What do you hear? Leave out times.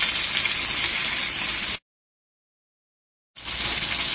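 Floured chicken pieces shallow-frying in hot oil in a stainless steel skillet: a steady, dense sizzle.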